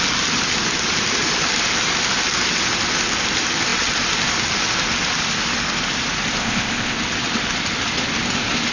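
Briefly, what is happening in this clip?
Model trains running on a layout's track: a steady rushing hiss of small wheels on the rails with a faint motor hum.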